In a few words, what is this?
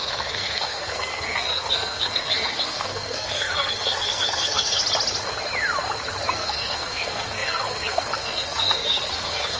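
bird chicks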